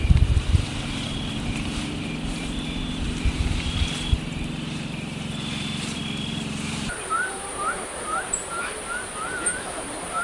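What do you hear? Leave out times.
Night insects trilling.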